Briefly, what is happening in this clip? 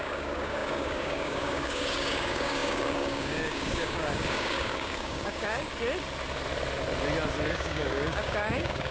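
Helicopter flying close by.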